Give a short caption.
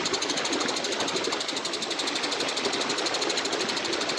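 Walang kecek katydid stridulating: a continuous, rapid, buzzing chirr.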